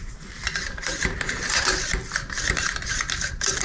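Rifle cleaning rod with a small brush worked in and out of a lathe carriage's oil passage, making quick, irregular scraping and clicking. The brush is breaking up grease sludge clogging the passage.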